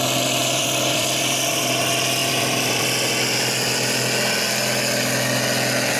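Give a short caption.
International (Case IH) tractor's diesel engine running flat out under heavy load as it drags a tractor-pull sled.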